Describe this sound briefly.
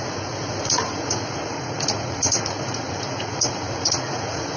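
Besan-battered capsicum rings deep-frying in hot refined oil in a steel kadai: the batter crackling and popping.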